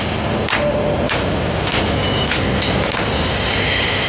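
Hand claps, sharp and fairly even, about one every half second over a steady background din.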